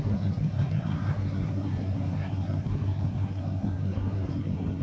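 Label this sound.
car engine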